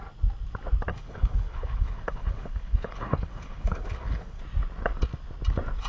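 Irregular metallic knocks and clinks, several a second, of boots, crampons and gloved hands against an aluminium ladder's rungs and rails as a climber climbs it, over low dull thumps.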